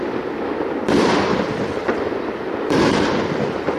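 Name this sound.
fireworks cake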